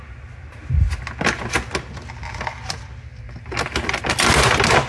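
Crinkling and crackling of a bag of toppings being handled and opened, loudest near the end, after a soft thump and a few light clicks about a second in.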